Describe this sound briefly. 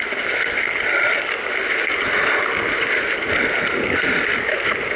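Mountain bike rolling over a gravel and dirt trail: a continuous crunch of the tyres on loose stones with frequent small rattles and knocks as the bike goes over bumps, and one louder knock late on.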